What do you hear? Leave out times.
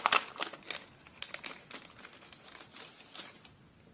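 A sheet of packaged stickers crinkling as it is handled and turned over.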